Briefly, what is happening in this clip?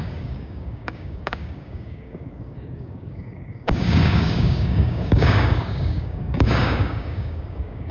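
Aerial fireworks shells bursting overhead: about eight sharp bangs, each trailing into a lingering crackle.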